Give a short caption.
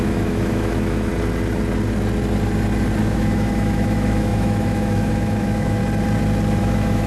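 Helicopter in steady flight, heard from inside the cabin.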